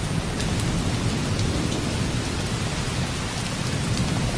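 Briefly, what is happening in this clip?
Light, steady rain with raindrops softly hitting a window glass.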